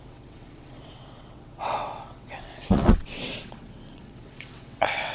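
A person's three short, sharp breaths close to the microphone, about one and a half, two and a half and four and a half seconds in. The middle one is the loudest, with a deep thud.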